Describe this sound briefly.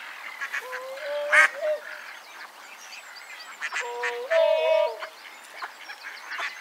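Eider ducks calling faintly.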